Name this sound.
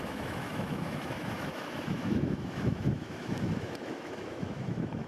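wind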